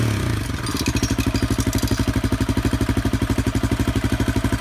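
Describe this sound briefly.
Honda CRF motorcycle engine idling steadily.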